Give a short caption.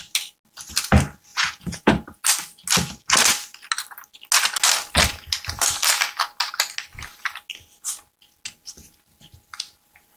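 Kittens at play.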